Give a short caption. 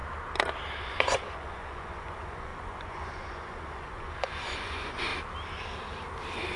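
Wooden beehive boxes and frames being handled: scattered knocks and scrapes of wood on wood.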